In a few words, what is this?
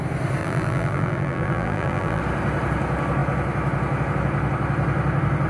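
truck engine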